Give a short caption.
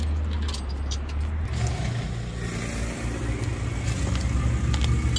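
Small air compressor running steadily to inflate a flat car tyre, a low hum under a hiss of air.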